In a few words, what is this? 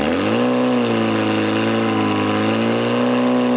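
fire pump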